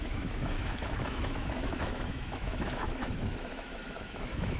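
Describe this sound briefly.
Mountain bike riding fast down a dirt singletrack: steady wind rushing over the microphone, with knobby tyres rolling on dirt and the bike's chain and frame rattling over bumps.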